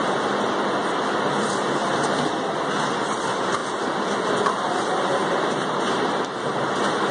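Steady rushing noise with no distinct thuds or voices standing out.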